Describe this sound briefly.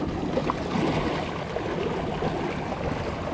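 Small waves washing and splashing against shoreline rocks, a steady rush of water with wind buffeting the microphone.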